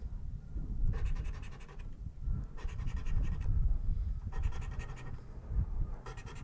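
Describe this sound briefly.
Coin scratching the latex coating off a paper scratch-off lottery ticket, in repeated short bursts of scraping, spot after spot, over a low rumble.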